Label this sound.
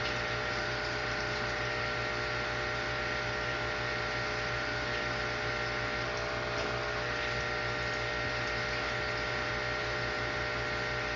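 room tone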